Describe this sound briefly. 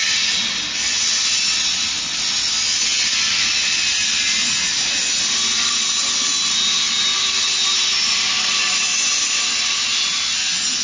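Fabric laser cutting machine running: a steady hiss of moving air with a mechanical hum, and faint whining tones that come and go as the cutting head moves.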